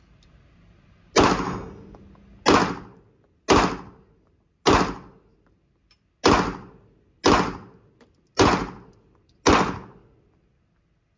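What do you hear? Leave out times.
Glock 19X 9 mm pistol fired in single shots at an uneven pace, each shot ringing briefly in the indoor range, about nineteen shots in all.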